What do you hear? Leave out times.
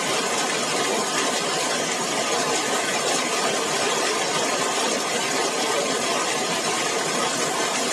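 Heavy rain falling steadily on a zinc sheet roof, a dense, even patter with no let-up.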